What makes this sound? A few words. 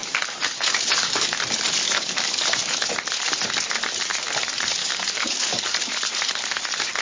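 applause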